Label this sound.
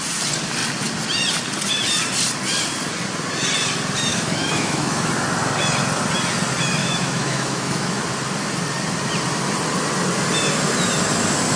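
animal calls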